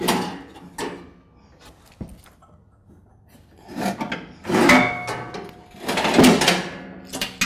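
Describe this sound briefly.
A metal lawn-tractor mower deck dragged and shifted across a concrete floor as it comes out from under the tractor.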